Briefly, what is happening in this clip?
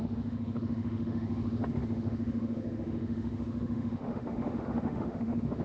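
A vehicle engine running at a steady speed, with a constant hum that does not change in pitch.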